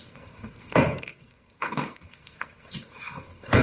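Plastic retaining clips of a Toyota Highlander rear door trim panel snapping loose as the panel is pried off with a trim removal tool: three sharp pops about a second apart, the last near the end the loudest, with light scraping and ticking between.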